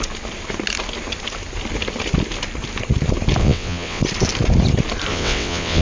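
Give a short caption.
Mountain bike descending a dirt singletrack: tyres rolling on dirt, with irregular knocks and rattles from the bike going over bumps and roots, and wind rushing over the microphone.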